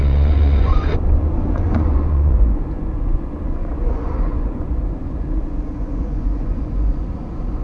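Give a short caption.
Car driving in town heard from inside the cabin through a dashcam: a steady low engine and road rumble.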